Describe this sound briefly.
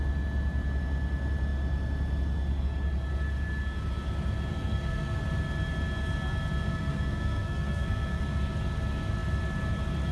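Helicopter cabin noise in flight: a loud, steady low drone from the rotor and turbine engine.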